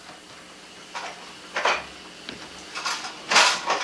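Dishes and kitchenware being handled at a sink: a few short clatters and scrapes, the loudest about three and a half seconds in.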